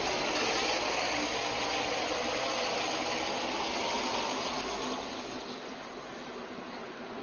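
A pack of NASCAR Xfinity Series stock cars racing past at speed, their V8 engines blending into one loud, dense drone. It eases a little about five seconds in as the pack moves away into the turn.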